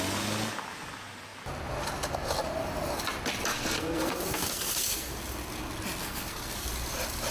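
A car engine revs briefly at the start. Then skateboard wheels roll on concrete with sharp clacks of the board, and the skater crashes into a bush, branches crackling and snapping.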